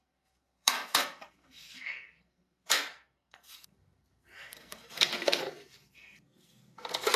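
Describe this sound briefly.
Kitchen utensils and dishes clattering in several short sharp bursts as a utensil is pulled from a metal wire dish rack and plastic dishes are handled by the steel sink.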